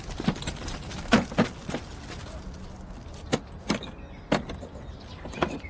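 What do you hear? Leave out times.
Wooden ammunition crates and metal boxes being handled and opened.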